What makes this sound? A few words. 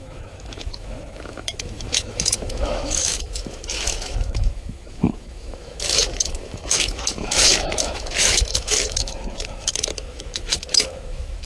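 carabiner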